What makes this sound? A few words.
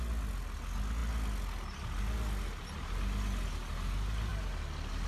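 diesel engine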